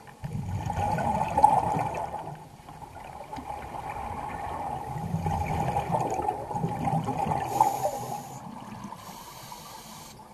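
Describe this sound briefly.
Scuba diver's exhaled bubbles from the regulator, heard underwater.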